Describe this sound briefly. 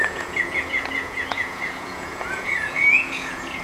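Songbirds chirping and singing, a run of short quick notes and rising whistles.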